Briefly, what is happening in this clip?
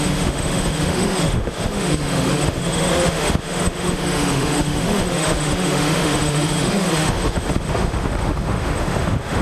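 DJI Phantom quadcopter's motors and propellers whirring in flight, heard close up from the camera it carries, over a steady rushing noise.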